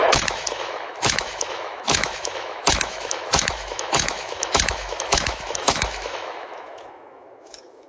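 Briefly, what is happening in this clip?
Gen 4 Glock 17 9mm pistol fired in slow, steady single shots with 115-grain full metal jacket ammunition.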